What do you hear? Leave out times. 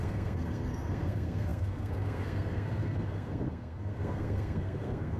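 Freight train of flatcars loaded with steel coils rolling past: a steady rumble of steel wheels on the rails, with a click now and then.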